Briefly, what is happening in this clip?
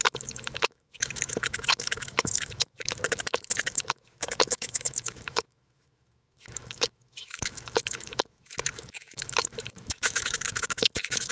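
Sped-up eating sounds of juicy fruit, mango and watermelon being bitten, chewed and slurped, coming as a dense, rapid run of wet crackles and clicks.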